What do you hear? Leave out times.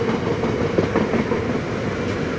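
A long rake of bogie tank wagons rolling past on the rails: a steady rumble of wheels on track with a humming note and faint clatter.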